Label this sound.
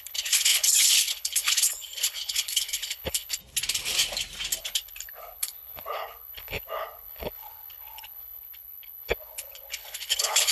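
harness buckles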